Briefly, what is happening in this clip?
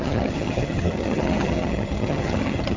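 Mountain bike ridden down a dirt single-track trail: a steady rumble of tyres over the ground, with the bike rattling and clattering over bumps and roots.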